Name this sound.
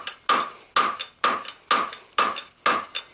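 blacksmith hammer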